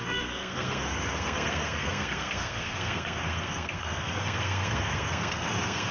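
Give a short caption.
Busy road traffic: vehicle engines running close by, with a low steady engine hum over a continuous rush of traffic noise.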